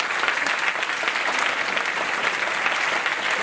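Audience applauding steadily: dense, continuous clapping from many hands at the close of a talk.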